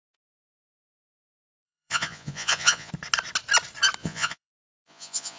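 Felt-tip marker scribbling rapidly back and forth on a white drawing surface as it shades in a block, a quick run of scratchy strokes. It stops briefly and then resumes more quietly near the end.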